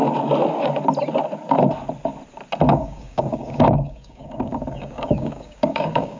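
Handling noise on a plastic fishing kayak while a freshly caught smallmouth bass is held: a run of sharp knocks and thumps on the hull and gear, over a steady rustling.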